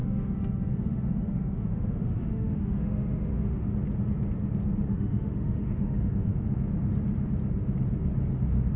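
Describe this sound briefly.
Steady road noise inside a moving car's cabin: a low rumble of tyres and engine while driving at a constant pace.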